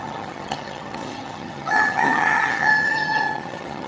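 A rooster crowing once: a single long call held at a steady pitch for about a second and a half, starting about two seconds in.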